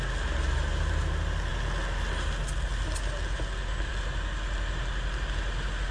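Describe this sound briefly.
Semi-truck's diesel engine running with a steady low rumble, mixed with tyre noise from the wet road, heard from inside the cab while driving.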